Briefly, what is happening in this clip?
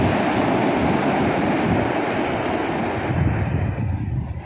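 Small ocean waves breaking and washing up the beach.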